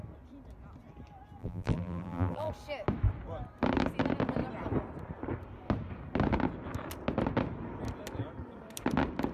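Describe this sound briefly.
Aerial fireworks bursting in a rapid barrage of loud bangs and crackles.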